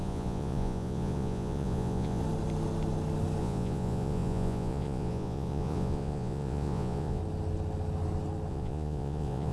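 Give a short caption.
2006 Ducati Monster 620's air-cooled L-twin running steadily while riding.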